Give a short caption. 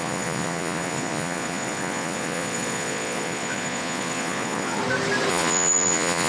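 City traffic and the tour bus's engine heard from its open top deck, a steady low hum.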